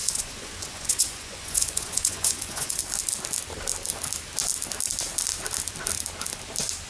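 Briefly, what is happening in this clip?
Small pink bristle brush scraping and dabbing sticky white paste close on a silicone ear microphone, heard as crisp, crackly scratching in quick irregular clusters.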